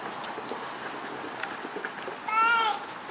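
A ring-tailed lemur gives one short, slightly arched call about two and a half seconds in.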